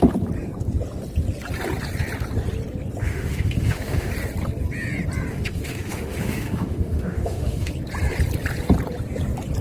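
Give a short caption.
Crows cawing again and again over the low, steady water and paddle noise of a small boat moving through the water.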